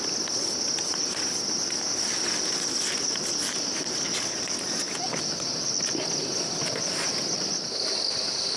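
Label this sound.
insects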